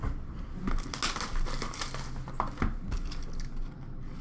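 Hands unwrapping and opening a sealed box of hockey trading cards: crinkling and tearing of the wrapper, with scattered sharp clicks and taps as the box is handled.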